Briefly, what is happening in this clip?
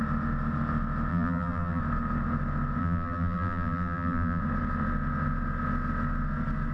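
BMW R1200C motorcycle's boxer twin engine running at a steady cruising speed, a constant drone.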